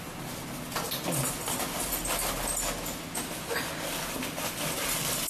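Plastic cracker sleeve crinkling as it is torn open and handled, with one sharper crackle near the end and a brief low vocal sound about one and a half seconds in.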